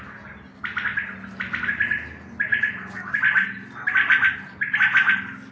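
Caged quails calling: a run of short, rattling bursts of rapid pulses, about eight of them, coming roughly once a second.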